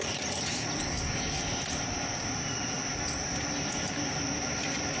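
Steady high-pitched insects chirring, with a few light clicks and rustles in the first two seconds.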